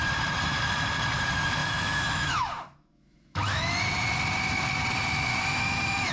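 Food processor motor blending a thick fish-cake mixture with a steady whine. It spins down to a stop about two and a half seconds in, starts again under a second later running faster, and steps down in speed just before the end.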